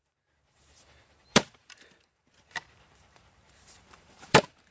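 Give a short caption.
An axe splitting Douglas fir rounds.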